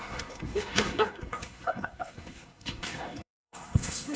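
A puppy's short whimpers and yips mixed with people's voices, with a few sharp knocks.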